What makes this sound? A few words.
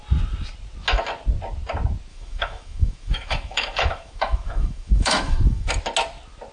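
hand tools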